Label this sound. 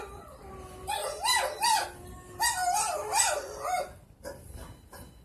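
dog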